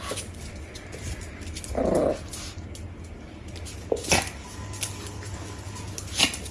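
Two small dogs playing rough over a toy, with one short growl about one and a half seconds in and a few sharp knocks of claws or the toy on a hard floor.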